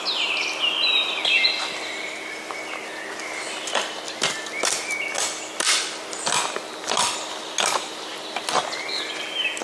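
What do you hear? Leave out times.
Gränsfors Bruk Wildlife Hatchet (Vildmarksyxa) chopping wood.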